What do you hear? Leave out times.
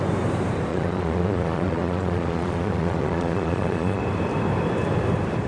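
Westbound CN freight train's diesel locomotives, a GE ES44DC and a GE C40-8, approaching.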